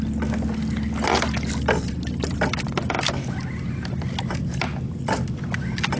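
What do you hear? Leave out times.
Water sloshing and lapping against a fishing kayak's hull, with scattered sharp clicks and small splashes over a steady low hum.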